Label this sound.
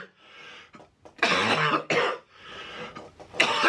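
cough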